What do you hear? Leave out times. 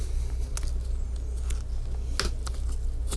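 Small scattered clicks and scrapes of metal tweezers and a steel pry tool picking at the edge of a laptop LCD panel to catch its adhesive pull-strip.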